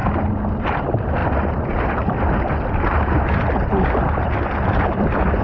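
Seawater splashing and rushing around a surfboard as the surfer paddles prone with arm strokes, with wind buffeting the board-mounted camera's microphone.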